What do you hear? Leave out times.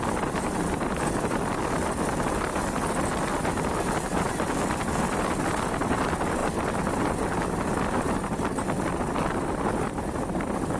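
A motorcycle under way, mostly heard as steady wind rushing and buffeting over the microphone, with the bike's engine and tyre noise blended underneath.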